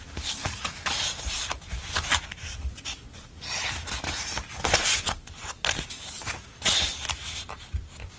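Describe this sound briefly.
Sheets of thin printed memo-pad paper rustling and sliding over each other as a stack is leafed through by hand, in irregular strokes.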